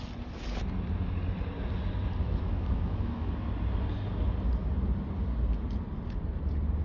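Low, steady rumble of road traffic that grows louder near the end, with faint scattered clicks of a cat crunching dry kibble.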